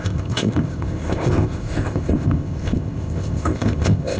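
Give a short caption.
Irregular small clicks, taps and knocks of hands working a cable connector loose from an old car voltage regulator, metal parts knocking together, over a low steady rumble.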